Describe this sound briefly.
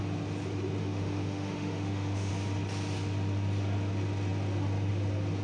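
Steady low machine hum at an even level, with a few soft brief rustles as the sandal upper is handled over its plastic last.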